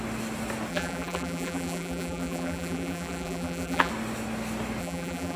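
A utensil stirring a soft butter mixture in a stainless steel bowl, with two sharp clinks against the metal about one second and four seconds in, over a steady low hum.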